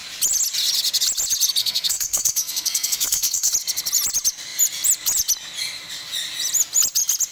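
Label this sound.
parrot chick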